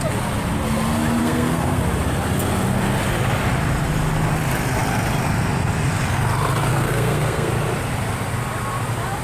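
Road traffic passing close by: motor scooters and cars going past one after another, with a steady engine hum and tyre noise.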